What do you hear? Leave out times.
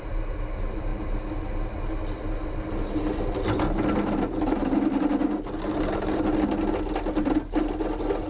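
Bench pillar drill running, its bit cutting holes through a flattened copper pipe under a steady motor hum.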